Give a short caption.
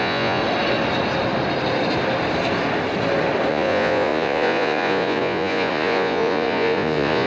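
Boeing 777-300ER's GE90-115B turbofan engines on final approach to land, a steady jet roar that grows slightly louder, with a tone slowly falling in pitch.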